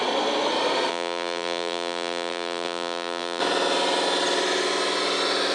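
A 1/14-scale radio-controlled model's sound module playing a steady simulated engine running sound.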